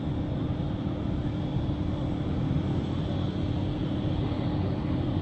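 North American T-28 Trojan flying a display overhead: the steady drone of its radial engine and propeller.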